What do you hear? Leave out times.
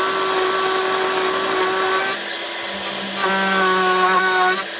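Bosch cordless trim router with a roundover bit cutting a radius along the edge of an oak tabletop, with a dust extractor running on its hose. A steady motor whine and hum whose pitch shifts a few times as the cut goes on.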